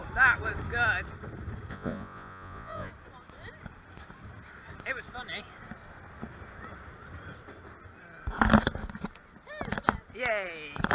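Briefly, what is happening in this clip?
Roller coaster riders shrieking and whooping over the ride's running noise.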